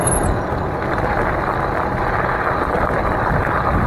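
Wind buffeting the microphone and tyre rumble as an electric bike rolls steadily over pavement.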